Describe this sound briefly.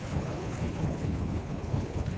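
Thunderstorm: heavy rain hissing steadily.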